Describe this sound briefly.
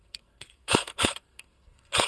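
CYMA CM.028 AK47 electric airsoft rifle firing three short bursts of several rapid shots each.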